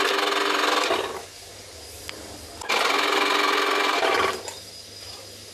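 Electric citrus juicer's motor running twice, each run lasting about a second and a half, as orange halves are pressed down onto its spinning reamer.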